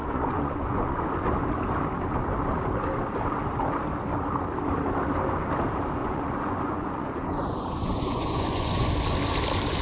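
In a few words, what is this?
sailboat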